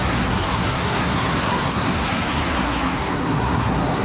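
Steady rushing noise with no distinct events or changes.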